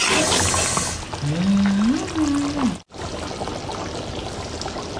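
Curry sauce pouring and dripping off a ladle into a wok, with a short hummed voice in the middle. The sound cuts out for an instant about three seconds in.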